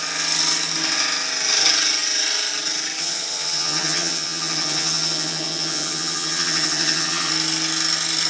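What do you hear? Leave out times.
Wood lathe spinning a maple crotch blank while a turning tool cuts into it: a steady hiss of wood being cut, over a low hum that comes and goes with the cut.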